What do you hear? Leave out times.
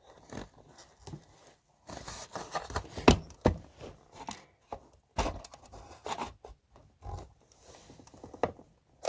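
Glued plastic seams of a Philips tower speaker enclosure cracking and snapping as they are pried apart, in an irregular run of sharp snaps and short creaks.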